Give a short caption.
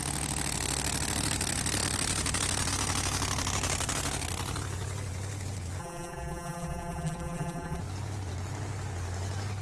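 Drag racing car engines idling with a steady deep rumble, no hard revving.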